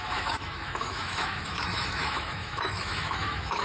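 Small ceramic tiles clacking against each other as they are gathered and stacked by hand, a series of irregular sharp clicks and knocks over steady background noise.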